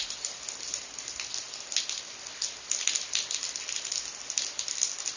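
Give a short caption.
Rainwater falling from the eaves of a traditional Korean tiled-roof temple hall in steady rain: dense, irregular drips and splashes over the hiss of the rain.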